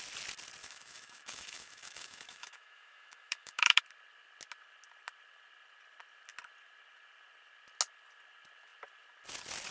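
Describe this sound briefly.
Heavy-duty aluminium foil crinkling as it is folded and crimped around a rack of ribs, in two long stretches, with a few sharp clicks in between.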